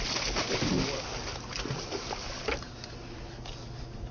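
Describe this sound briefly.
Fishing boat's engine running with a low steady hum.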